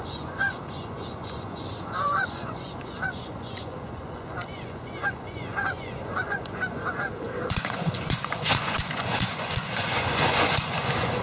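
Canada geese honking in flight, a call every second or so. In the last four seconds a quick volley of about seven shotgun shots rings out.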